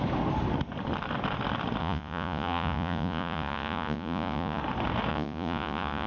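Aerial fireworks bursting overhead, heard as a loud, continuous rumble with a sharp crack about half a second in.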